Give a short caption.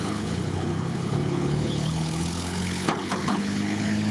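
Off-road cars' engines revving as they drive through deep mud and water, the pitch rising and falling as the drivers work the throttle.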